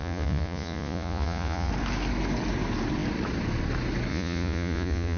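Wind buffeting the microphone outdoors: a steady low rumble with a rushing noise over it.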